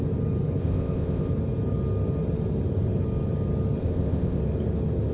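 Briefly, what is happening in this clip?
Steady low rumble of an airliner cabin as the plane taxis, with the hum of the engines and rolling wheels heard from inside.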